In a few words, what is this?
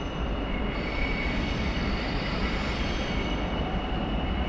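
train wheels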